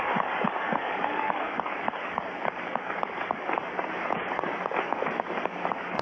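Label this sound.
applause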